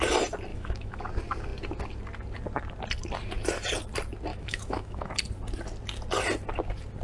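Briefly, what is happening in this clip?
Close-miked biting and chewing of Chinese blood sausage in its casing, with many irregular wet mouth clicks, over a steady low hum.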